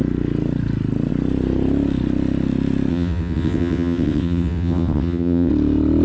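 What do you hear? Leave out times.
X-Pro Titan 250cc dirt bike's single-cylinder four-stroke engine running under way on a trail, its pitch rising and falling with the throttle.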